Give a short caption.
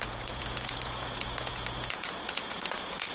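Wood fire crackling faintly, with small irregular pops and snaps from burning logs.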